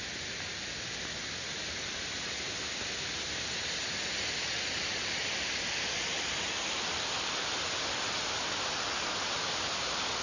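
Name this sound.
waterfall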